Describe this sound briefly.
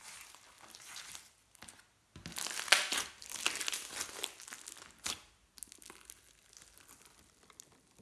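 Slime mixed with beads and glitter being squeezed and stretched by hand, crackling and popping in bursts with quieter gaps between.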